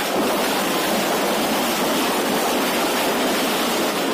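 Firecrackers packed inside a burning Ravana effigy going off so fast that they merge into one loud, steady crackling noise.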